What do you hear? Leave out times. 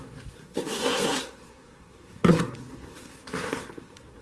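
Steel trowel scraping and tapping wet mortar into the joints between hollow ceramic breeze blocks, in irregular scrapes and sharp knocks.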